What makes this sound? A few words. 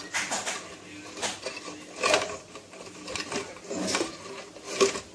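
plastic bottle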